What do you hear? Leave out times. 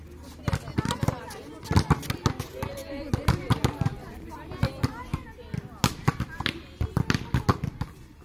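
Volleyballs being struck by hand and bouncing on the hard dirt court: frequent sharp hits and bounces at an irregular pace, with indistinct voices of players underneath.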